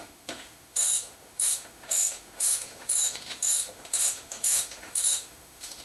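Hand ratchet and socket clicking in short runs, roughly two a second, as a spark plug is backed out of an outboard motor. The runs start about half a second in and fade away near the end.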